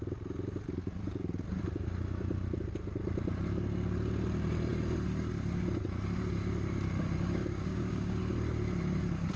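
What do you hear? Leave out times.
Two-stroke dirt bike engine running under way on a rough trail, its revs rising and falling with the throttle. Now and then a sharp knock or clatter comes from the bike over rocks and ruts.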